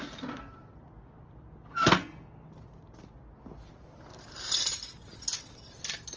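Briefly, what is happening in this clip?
Gas burner of a home-made foundry furnace running with a steady rush, under metal clanks and chain rattles as the furnace lid is opened and chain-hung crucible tongs are handled.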